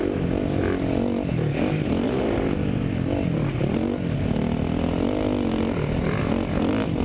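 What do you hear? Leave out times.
Motocross bike engine revving hard at race pace, its pitch climbing and dropping again and again as the throttle opens and closes through the gears.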